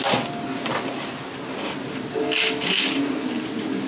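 Crocs foam clogs scuffing and clicking as a cat chews and rubs against them on a tile floor: one sharp click about a quarter second in and two more close together near the end.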